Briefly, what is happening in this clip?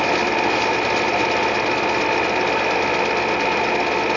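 8 mm movie projector running steadily: a fast, even mechanical clatter with a constant whine.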